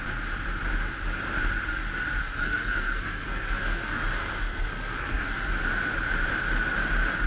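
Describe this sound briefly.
Steady wind rush over the microphone of a camera mounted on a moving motorbike, with the bike's engine and tyres running at an even cruising speed.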